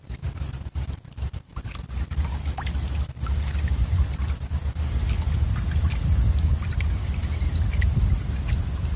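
Wind buffeting the microphone in a gusty low rumble at the edge of a reservoir, with small waves lapping at the muddy shore. A faint steady high tone runs underneath, and a few faint short high chirps come through, a quick run of them about seven and a half seconds in.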